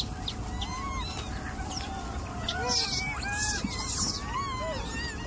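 A troop of macaques calling, many short rising-and-falling squeaks and coos overlapping one another, with a louder scuffle-like burst about halfway through and a sharp call near the end.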